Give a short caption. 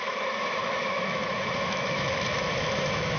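Delta II rocket lifting off close by.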